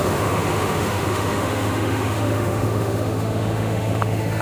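Tractor-driven wheat thresher running steadily: a constant low hum over an even rushing noise as its blower throws out chopped straw and chaff.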